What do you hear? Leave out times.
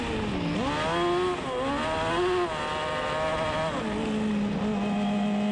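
Dwarf race car's motorcycle engine under race load, heard onboard.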